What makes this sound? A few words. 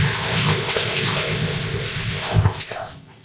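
faucet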